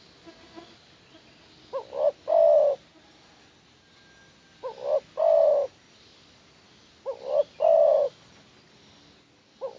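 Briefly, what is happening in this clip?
Spotted dove cooing: a short phrase of two or three low notes.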